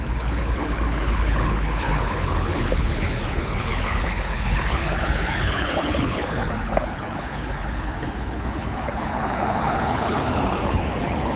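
Steady low road and tyre rumble inside a BYD Alexander Dennis Enviro200EV electric bus on the move, with a few faint ticks and rattles.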